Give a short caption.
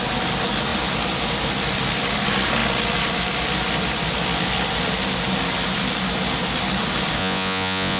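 Pressure washer running steadily: a constant engine drone under the hiss of water from the surface cleaner spraying the concrete.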